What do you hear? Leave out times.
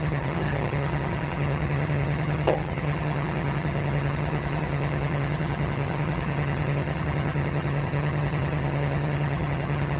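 Tractor engine idling steadily while driving a hydraulic log splitter, with a few sharp knocks.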